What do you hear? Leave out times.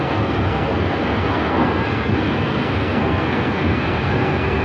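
São Paulo Metro Line 5 Frota P metro trains running at the station platform: a steady loud rumble of wheels on rail.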